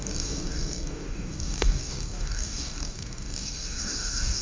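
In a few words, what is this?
insects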